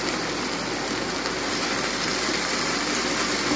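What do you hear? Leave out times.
Masala-coated prawns sizzling steadily in oil in a nonstick frying pan.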